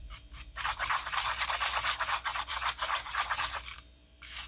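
White plastic utensil scraping and stirring a thick brown acrylic paint and Mod Podge mixture around a disposable plate. It starts with quick light strokes, runs into a steady stretch of scraping strokes, pauses, and ends with a couple of single strokes.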